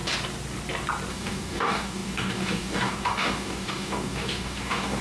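Knife and fork clicking and tapping against a cutting board while cutting cooked steak: a scatter of faint, irregular clicks, one sharper about two seconds in.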